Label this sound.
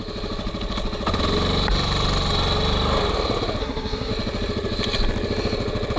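ATV engine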